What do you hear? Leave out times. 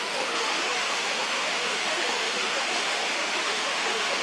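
Heavy rain pouring steadily, an even hiss that holds at the same level throughout.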